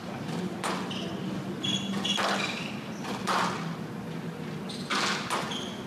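Squash ball cracking off racquets and the walls of a glass court during a rally, sharp hits about once a second with a quick double hit near the end, and short high squeaks of shoes on the court floor between them.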